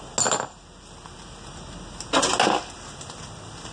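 Two short bursts of clicking and rustling handling noise from gloved hands rummaging through a jacket's pockets: one about half a second in, a longer one a little past the middle.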